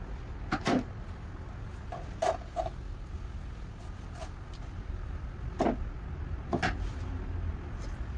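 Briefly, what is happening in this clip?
Handling noises from hands working a moss ball on its stand: about seven short clicks and knocks, some in quick pairs.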